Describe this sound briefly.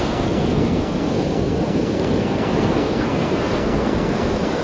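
Ocean surf breaking and washing up a sandy beach, with wind buffeting the microphone.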